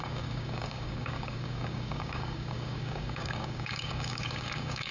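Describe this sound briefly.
Coolant drain bolt on a Honda NT700V engine being unscrewed by hand.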